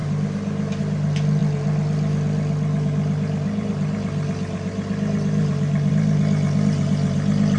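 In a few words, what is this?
car engine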